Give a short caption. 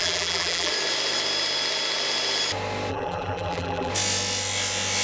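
Belt grinder running steadily with a high whine over a hiss as a round steel piece is held to its contact wheel.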